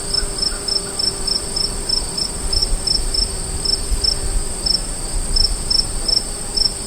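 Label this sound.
cricket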